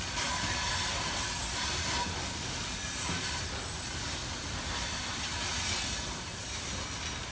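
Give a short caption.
Covered hopper wagons of a freight train rolling past close by: a steady rumble of wheels on the rails with thin, high squealing from the wheels.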